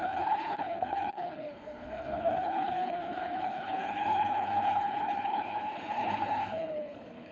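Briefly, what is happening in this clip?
Canter 4x4 truck labouring through deep mud.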